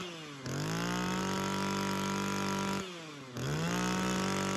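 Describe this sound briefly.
Echo Kioritz SRE2625 brush cutter's 26cc two-stroke engine, revved up again and again: each squeeze of the throttle sends the pitch climbing to a high, steady scream, with a brief drop between squeezes.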